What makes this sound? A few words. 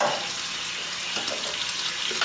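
frying pan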